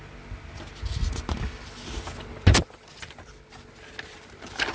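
Handling noise from a hand-held camera being moved and repositioned: low rumbles and rustles, and one sharp knock about two and a half seconds in.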